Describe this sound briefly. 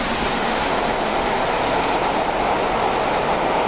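Steam-hauled train led by the LNER Peppercorn A1 Pacific 60163 Tornado passing close beneath.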